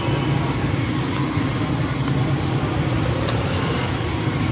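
Steady street traffic: motor vehicle engines running with a continuous low rumble, with a few light clicks over it.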